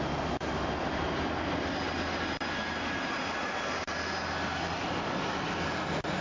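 Loud, steady engine noise of buses and a van passing close by, with a low hum underneath. The sound drops out briefly several times.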